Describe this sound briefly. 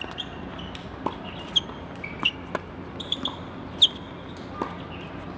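Tennis balls being struck by rackets and bouncing on the court.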